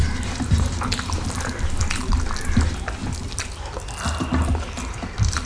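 Wet chewing and mouth sounds of someone eating rice and curry by hand, with squishing as fingers mix the rice on a steel plate: many small, irregular wet clicks.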